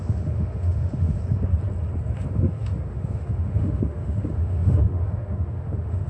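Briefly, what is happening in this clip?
Wind buffeting the microphone of a camera on a moving bicycle: a steady, gusting low rumble with a few faint clicks from the ride.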